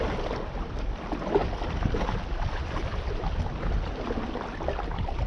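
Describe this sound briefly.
Wind buffeting the microphone over the wash of the sea.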